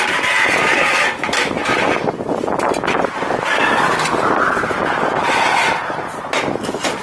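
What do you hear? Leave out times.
Scraping, rattling and sharp knocks of sheet metal and tools against a ribbed steel roof: a steel ridge cap and a tar can with a hammer being carried up the roof.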